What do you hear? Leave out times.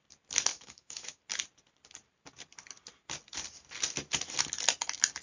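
Thin, wax-paper-like craft paper being folded and creased by hand on a wooden tabletop: soft crinkles, rustles and light taps of fingertips pressing the folds flat.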